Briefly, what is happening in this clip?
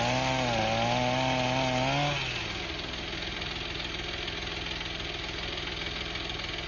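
Chainsaw cutting into a fallen tree trunk in two bursts.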